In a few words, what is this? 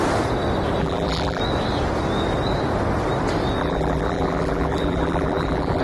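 footsteps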